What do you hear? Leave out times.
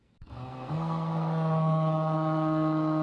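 A cow mooing.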